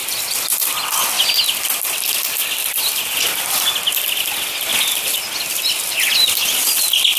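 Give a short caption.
A flock of small finches at a seed feeder calling, with many short high chirps and ticks overlapping throughout.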